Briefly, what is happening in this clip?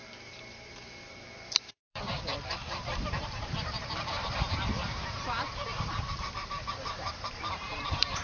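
A flock of domestic geese honking on the water.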